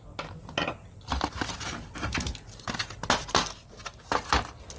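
Plastic packaging crinkling and rustling as the earbuds' charging case is lifted out of its moulded plastic tray and handled in its white protective wrap. An irregular run of crackles, with the loudest sharp ones a little after three seconds in and again about a second later.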